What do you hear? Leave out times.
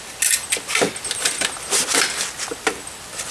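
Camp gear being handled on a log bench: rustling of packs and straps, small clinks and scattered light knocks.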